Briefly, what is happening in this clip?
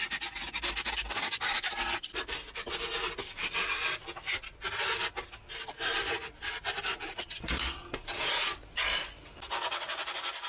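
Depron foam being handled, pressed together and trimmed with a snap-off craft knife: a dense run of rubbing, scraping and crackling.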